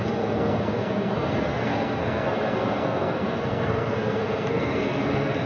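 A loud, steady mechanical drone with a faint hum, like a motor or fan running, unchanging throughout.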